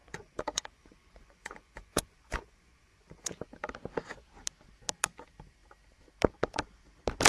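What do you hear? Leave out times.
Handling noise from a handheld camera being moved and repositioned: irregular clicks and knocks.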